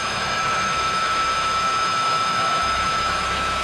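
CNC milling machine spindle running at about 1000 RPM, giving a steady whine with no change in pitch.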